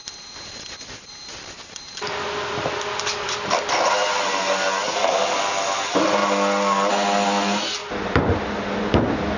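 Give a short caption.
Cordless drill driving screws into a wooden frame. The motor whine rises and falls with the load, in several runs separated by short pauses, with a few knocks of wood being handled between them.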